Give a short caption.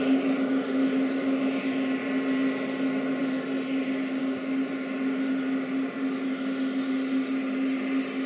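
Boeing 737-800's CFM56 jet engines running at idle as the airliner taxis slowly after landing: a steady hum and whine over a hiss, fading slightly.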